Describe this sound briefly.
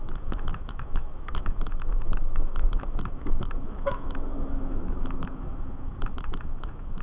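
Riding a scooter: wind rumbling on the microphone, with rapid, irregular clicking and rattling throughout.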